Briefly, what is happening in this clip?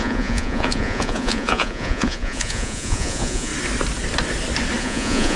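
Mountain bike riding down a dirt singletrack trail: wind buffeting the camera microphone.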